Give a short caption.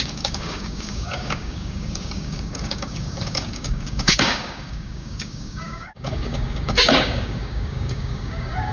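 Mini Striker 120-pound forward-limb pistol crossbow fired at a squirrel on a feeder.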